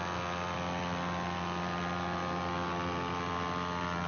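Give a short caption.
Motorcycle engine held at high revs during a burnout, the rear tyre spinning on dirt.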